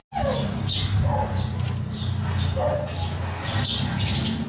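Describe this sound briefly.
Rustling and clicking as a wrapped parcel is handled.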